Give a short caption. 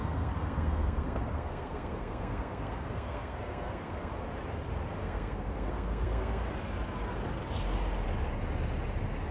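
City road traffic: cars and other vehicles driving past on a wide multi-lane street, a continuous rumble that swells and fades as vehicles go by.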